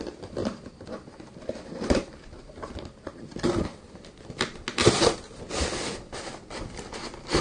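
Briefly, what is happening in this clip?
Unboxing handling noise: a cardboard box and its flaps rubbed and knocked, plastic toy track parts shifting inside, and plastic packaging crinkling and tearing in irregular bursts.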